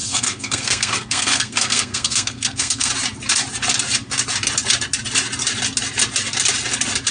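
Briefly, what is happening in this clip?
Scissors snipping along a spiral through a sheet of aluminum foil, the foil crinkling as it is turned.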